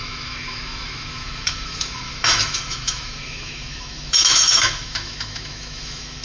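A steel spoon clinking and scraping against a small glass bowl: a single light clink, then two quick clusters of clinks about two seconds apart, the second one the loudest.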